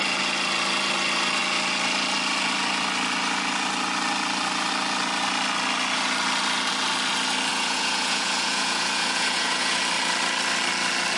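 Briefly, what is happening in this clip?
Wilesco toy steam engine running steadily, its small oscillating cylinder and flywheel turning over under steam.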